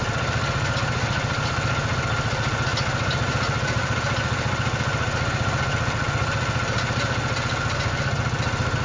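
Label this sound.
tractor engine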